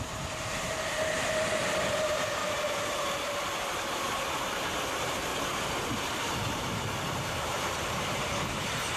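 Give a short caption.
A Siemens Vectron class 193 electric locomotive passes at the head of a mixed freight train.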